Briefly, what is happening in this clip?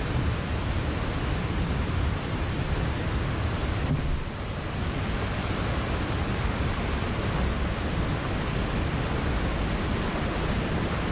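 Mountain creek rushing over rocks, a steady loud hiss of whitewater.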